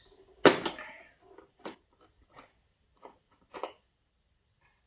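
Hands working at the rear lock inside a Suzuki V-Strom's plastic tail section: one sharp knock about two-thirds of a second in, then a few lighter clicks and taps over the next three seconds.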